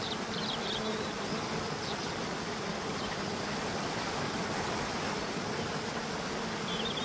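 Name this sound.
waterfall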